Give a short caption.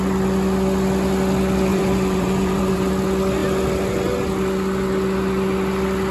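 Caterpillar 3126 inline-six diesel engine with mechanical unit injectors, idling steadily with a constant low hum.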